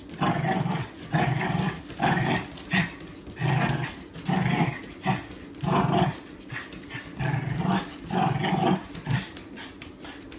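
Small dog growling in a quick string of short bursts as it spins chasing its tail, about a dozen growls that stop about nine seconds in.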